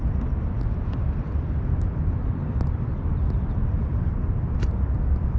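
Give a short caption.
Steady low rumble of street traffic and road noise heard while riding a bicycle, with a few faint ticks.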